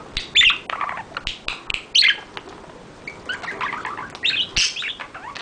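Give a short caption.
Pet budgerigars warbling and chirping in quick, chattering runs of short high notes.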